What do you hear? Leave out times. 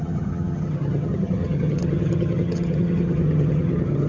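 Nissan 350Z's 3.5-litre V6 running steadily through a Tomei aftermarket exhaust, without revving.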